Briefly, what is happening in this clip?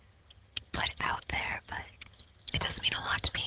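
A person whispering, in short phrases with brief pauses between them, with a faint steady low hum underneath.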